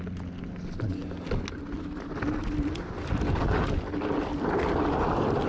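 Zero 10X electric scooter's motor whining steadily under throttle, with the tyres on a dirt trail. From about halfway in it gets louder, rising to a rushing noise as the rear wheel spins in loose dry dirt.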